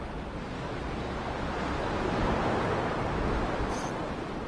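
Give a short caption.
Wind noise on the microphone over the steady wash of ocean surf.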